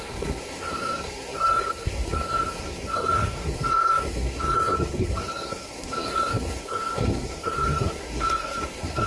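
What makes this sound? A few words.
level crossing alarm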